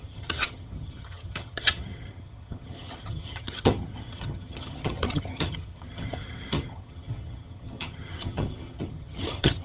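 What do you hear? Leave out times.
Baseball trading cards being flipped through by hand one at a time: faint, irregular clicks and slides of card stock.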